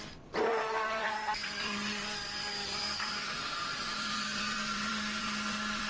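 Handheld immersion blender running steadily in a large pot of raw eggs, a constant motor hum with a whir, broken off briefly about half a second in.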